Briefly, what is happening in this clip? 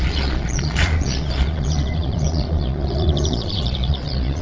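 Small birds chirping and singing over a steady low background rumble.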